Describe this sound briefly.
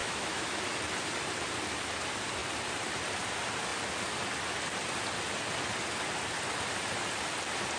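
Steady rain falling on a puddle and wet ground, an even, unbroken hiss with no single drops standing out.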